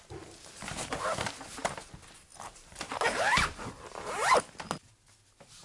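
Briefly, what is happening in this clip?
Zipper on a fabric bag being pulled in several quick strokes, each rising in pitch, the last two loudest.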